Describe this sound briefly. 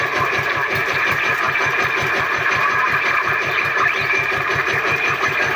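Small outrigger boat's engine running steadily with a rapid even beat.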